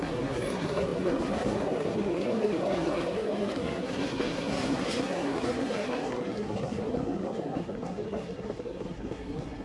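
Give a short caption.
Freight train of open hopper cars and a caboose rolling past close by, steel wheels clacking over the rail joints.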